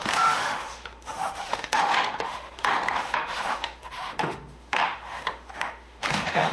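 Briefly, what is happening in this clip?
Kitchen clatter of utensils and dishes: a spoon or scoop knocking and scraping against bowls in irregular bursts, as ingredients for oat protein balls are mixed and handled.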